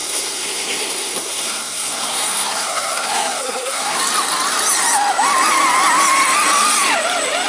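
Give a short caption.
Electric motor and gearbox of a scale RC crawler truck whining, the pitch rising and falling with the throttle as it crawls through mud.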